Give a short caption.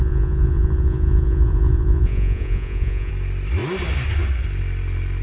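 2024 Suzuki Hayabusa's 1340 cc four-cylinder engine through its stock exhaust: the starter cranks briefly.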